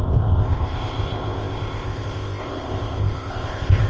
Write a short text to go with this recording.
Nagranie zrealizowane mikrofonami kontaktowymi. Spacery Dźwiękowe w ramach pikniku Instytutu Kultury Miejskiej